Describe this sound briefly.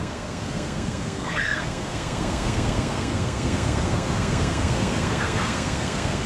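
Strong wind and surf in a storm, a steady rush of noise that swells and eases, with wind buffeting the microphone.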